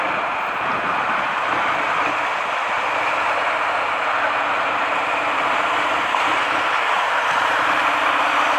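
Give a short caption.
Wheels rolling through shallow floodwater on a road, a steady hiss of water spray.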